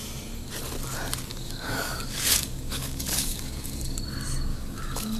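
Footsteps and rustling on a forest floor, a few uneven steps with one sharper crunch near the middle, over the light chirping of insects.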